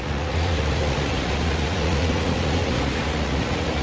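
A steady low machine hum under an even hiss, like a motor or fan running continuously, with no change in pitch or level.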